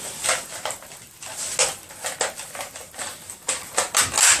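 Irregular knocks, clicks and rustles of things being picked up and handled, the loudest knock about four and a half seconds in.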